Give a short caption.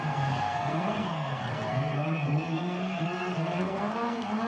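Rally car engine revving hard on a tarmac special stage, its pitch climbing and dropping again and again as the driver works the throttle and gears.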